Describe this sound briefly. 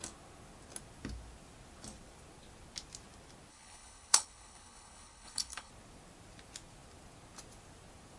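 Plastic LEGO bricks and pieces being handled and pressed together: scattered light clicks and rattles, with a few sharper snaps.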